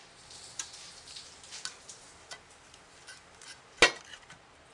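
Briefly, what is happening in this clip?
A metal paste-wax tin being handled and opened.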